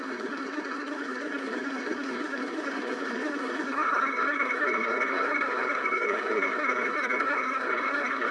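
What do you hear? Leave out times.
Tamiya 1/16 Full Option RC Panther Ausf.G's sound unit playing a steady idling tank-engine sound through its small speaker.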